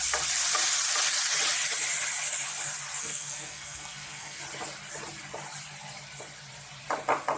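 Water poured into hot oil and spice masala in a kadhai: a loud sizzle starts suddenly and fades over several seconds as the masala bubbles. A spatula clicks against the pan a few times near the end.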